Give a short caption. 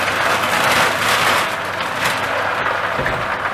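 Fresh spinach sizzling steadily in a wok on high heat, its moisture boiling off at once, as more leaves are tipped in from a plastic bag.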